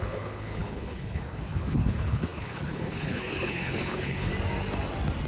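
City street traffic, with a motor vehicle running past over a steady low rumble.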